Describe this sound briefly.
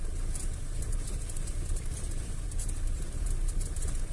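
Vehicle driving slowly through a flooded, icy meadow, heard from inside the cab: a steady low rumble of engine and tyres with a dense, constant crackle on top.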